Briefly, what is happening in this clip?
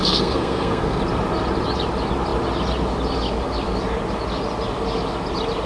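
ALCO DL500C diesel-electric locomotive running at low speed while shunting.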